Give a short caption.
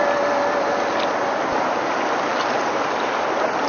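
Fast-flowing river water rushing steadily.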